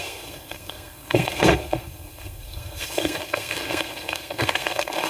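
Paper and plastic hardware packets rustling and crinkling as they are handled and taken out of cardboard boxes, with scattered light clicks and one louder thump about one and a half seconds in.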